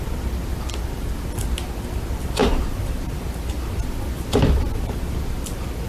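Fingernails picking and scratching at the stuck end of a roll of duct tape, trying to lift it: faint scattered ticks with two sharper clicks about two seconds apart.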